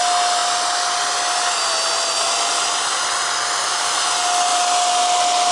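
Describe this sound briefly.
Asian Paints TruCare handheld electric paint sprayer running as it sprays paint: a steady high motor whine over the hiss of the spray.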